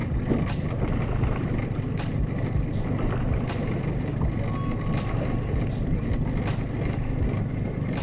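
Small boat motor running steadily with a low hum while trolling, with a light tick repeating a little more than once a second.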